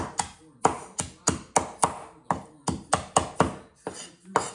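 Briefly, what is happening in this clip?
Meat cleaver chopping crispy fried pork (lechon kawali) on a wooden cutting board.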